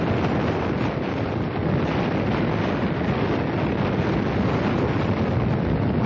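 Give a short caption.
Steady rush of air buffeting a handheld phone's microphone while snowboarding downhill, mixed with the hiss of the snowboard sliding over the snow. With no wind blowing that day, the buffeting comes from the rider's own speed.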